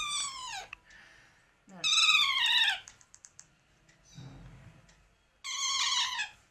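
Young green parakeet chick giving three loud food-begging calls, each under a second long and falling in pitch.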